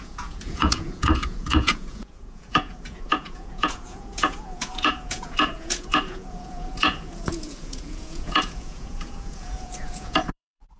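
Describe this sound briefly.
Knife chopping food on a cutting board.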